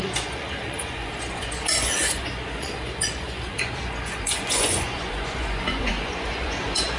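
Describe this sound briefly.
Spoon clinking against a soup bowl during eating, a few sharp scattered clinks.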